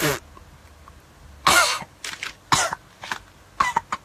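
A man coughing: one loud, harsh cough a little under two seconds in, followed by several shorter coughs.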